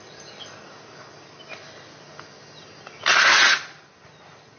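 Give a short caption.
Handling and rustling of a soft foam cervical collar being put on.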